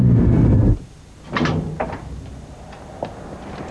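Low rumble of a car's interior for about a second, then it cuts off, and a door's lock and latch clatter and click a few times as the door is opened. The loudest clatter comes about one and a half seconds in.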